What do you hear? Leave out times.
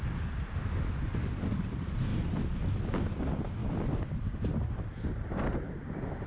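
Wind buffeting the microphone and road rumble from a bicycle riding through city traffic, with scattered small clicks and rattles.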